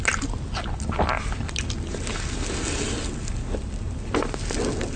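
Close-miked mouth sounds of eating chocolate ice cream: wet sucking and lip smacks, with a few sharp clicks and a stretch of slurping noise in the middle.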